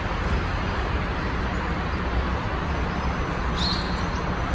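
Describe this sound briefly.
Outdoor ambience: a steady rushing rumble, heaviest in the low end.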